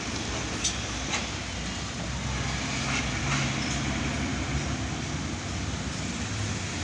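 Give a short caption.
Steady street and vehicle noise with a wavering low hum and occasional sharp clicks.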